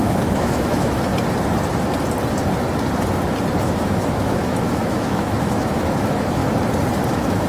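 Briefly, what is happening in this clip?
Heavy rain falling steadily onto wet ground, a dense even hiss with individual drops splashing through it.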